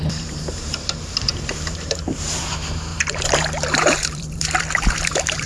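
Water splashing and lapping against a moving kayak's hull, with scattered small knocks and clicks, over a steady low hum; the splashing is busiest in the middle.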